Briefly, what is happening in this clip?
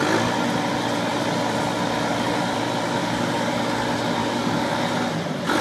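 Backhoe loader's diesel engine running steadily as the machine moves forward.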